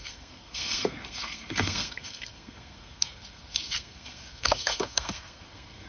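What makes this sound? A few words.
computer keyboard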